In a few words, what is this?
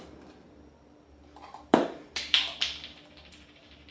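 peanuts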